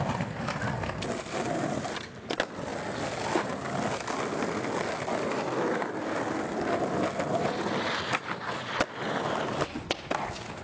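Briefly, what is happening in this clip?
Skateboard wheels rolling on rough asphalt and concrete, broken by several sharp cracks of the board popping and slapping down on landings.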